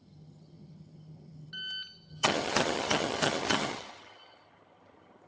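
A shot timer's short start beep, then five rifle shots in quick succession about a third of a second apart from a 12.5-inch AR-15-type carbine, each shot cracking sharply, with the range echoing off after the last one.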